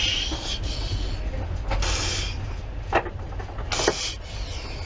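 Steady low rumble of a moving passenger train heard from inside the compartment, with a few short hissy sounds and two sharp clicks about three and four seconds in.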